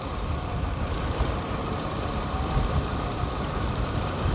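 Motorcycle riding at a steady cruising speed, heard through a helmet-mounted microphone: the engine and wind noise blend into a steady rumbling hiss.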